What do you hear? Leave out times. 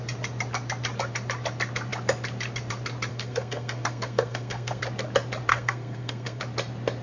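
Eggs being beaten by hand in a stainless steel bowl.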